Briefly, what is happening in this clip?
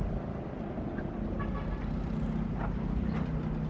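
Steady low rumble of road traffic, with a few short horn toots.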